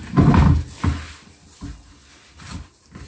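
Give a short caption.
Gloved hands kneading wet semolina-and-flour bread dough in a large bowl: irregular squishing and rubbing.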